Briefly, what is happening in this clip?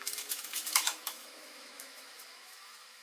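Metal cup-shaped valve lifters for a Subaru cylinder head clinking as they are picked out of a sorted drawer tray and handled: sharp clicks at irregular intervals, several in quick clusters. A faint steady hum lies underneath.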